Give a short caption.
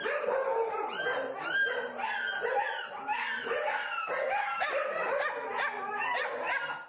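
Many kennelled dogs barking at once in a loud, dense, overlapping chorus.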